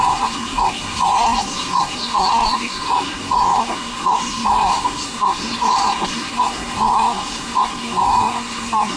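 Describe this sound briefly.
Bush ambience.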